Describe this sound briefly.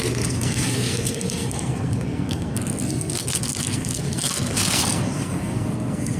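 Plastic wrapping on a pack of tomatoes crinkling and crackling as it is picked up and handled, in irregular bursts with a few sharper crackles.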